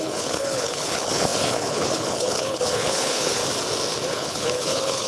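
Beef small intestine (horumon) sizzling on a wire grill over an open fire: dripping fat flares the flames, with a steady crackling hiss.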